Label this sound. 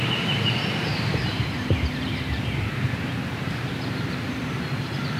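wild turkey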